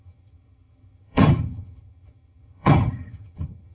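Two dull thuds about a second and a half apart as a rolled clay coil is thrown down onto the worktable.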